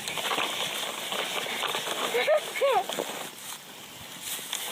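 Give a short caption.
Kitten mewing.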